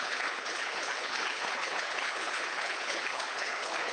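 Audience applauding, dense and steady.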